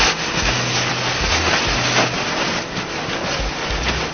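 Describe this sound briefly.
Stiff Oxford tent fabric rustling and swishing in irregular bursts as a folded umbrella ice-fishing tent is pulled into its fabric carrying case.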